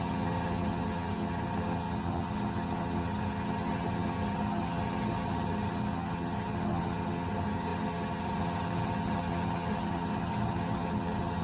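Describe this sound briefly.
Air hacksaw cutting sideways into a corroded, seized steel ABS reluctor ring on a BMW 3 Series rear driveshaft.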